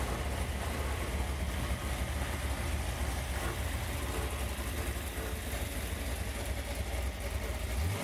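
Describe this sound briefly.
Freshly built 463 cubic inch Pontiac V8 crate engine running steadily on a test stand at about 1000 rpm.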